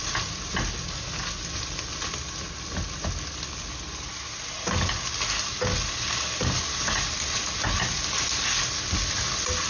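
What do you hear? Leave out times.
Scrambled egg and sliced pork sizzling in a non-stick wok while a silicone spatula stirs and turns them, with many short strokes against the pan.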